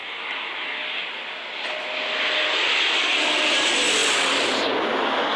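Embraer E190 jet's twin turbofan engines at approach power as it passes low overhead on final approach: a steady rush that builds to its loudest about three and a half seconds in, then eases slightly.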